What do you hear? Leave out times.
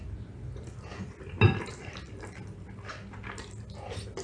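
Steel fork and spoon twirling spaghetti and tapping and scraping on a ceramic plate: light, scattered clinks with a few louder ones.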